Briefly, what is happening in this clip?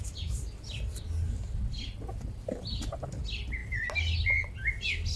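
Rabbits scuffling and scrabbling on dirt and wire mesh as they chase and hop, in quick bursts of paw-scratching and light knocks. A few short bird chirps come now and then.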